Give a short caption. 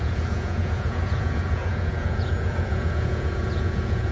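Freight train passing.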